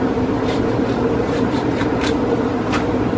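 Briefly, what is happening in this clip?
A kitchen knife cutting the seeds out of a peeled cucumber on a wooden cutting board, a few faint soft strokes over a steady low hum.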